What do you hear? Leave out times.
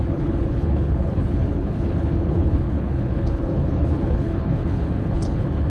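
A car cruising on a highway, heard from inside the cabin: steady tyre and engine noise with a constant low hum.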